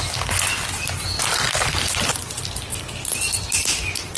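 Granule-coated crunchy slime being squeezed, stretched and pressed by hand: irregular crackling with sticky clicks and pops, a denser, louder run of crackles near the end.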